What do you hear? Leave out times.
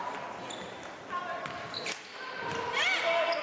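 A basketball bouncing on a hardwood gym floor during play, with players and spectators shouting and calling out, all echoing in a large gymnasium.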